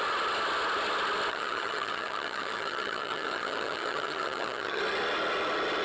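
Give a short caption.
Mr RC Sound 4.1 sound module playing a simulated piston aero-engine running sound on an electric FMS P-51 Mustang model, mixed with the whir of its spinning propeller. The sound is steady.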